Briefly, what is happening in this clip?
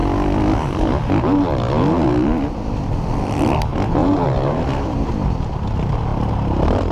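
Motocross bike engine at race pace, its pitch rising and falling over and over as the rider opens and closes the throttle and shifts, with occasional knocks from the rough ride.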